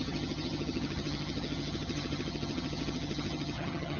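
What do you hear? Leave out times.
Homemade engine-driven circular sawmill ripping lengthwise through a log of jowar (johar) wood: the engine runs steadily under load while the large blade cuts.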